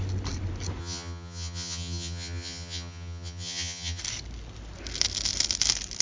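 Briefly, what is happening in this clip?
Dry scratching and crackling from fingers handling a block of green floral foam studded with tiny metal rose pins.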